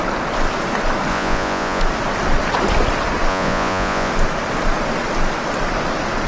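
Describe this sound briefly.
Rushing stream water, a steady wash of noise.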